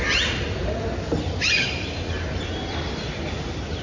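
Two short crow caws about a second and a half apart, over a steady low background hum.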